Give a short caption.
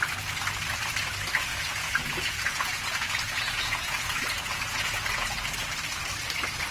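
Steady gushing and splashing of falling water, with scattered small ticks.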